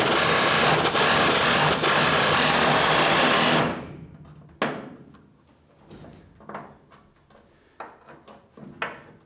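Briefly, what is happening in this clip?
Pneumatic air ratchet fired in a few short blips.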